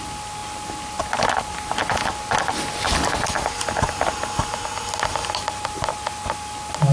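Handling noise from a handheld camera being carried and moved: a string of irregular soft clicks, taps and short rustles over a faint steady hum. Near the end a brief low voice-like sound begins.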